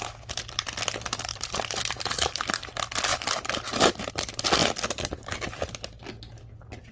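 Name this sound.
card wrapper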